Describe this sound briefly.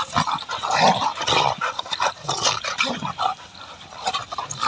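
A Rottweiler and Labrador retrievers play-fighting.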